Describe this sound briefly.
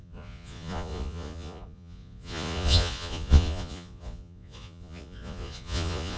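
Young Timbrado canaries moving about a wire flight cage, wings fluttering, with some light calls.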